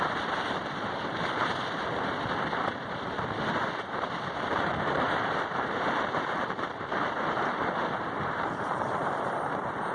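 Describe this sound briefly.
Wind buffeting a camera microphone on a moving vehicle: a loud, steady, ragged rushing noise with no distinct engine note.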